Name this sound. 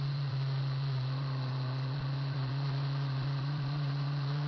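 motorcycle engine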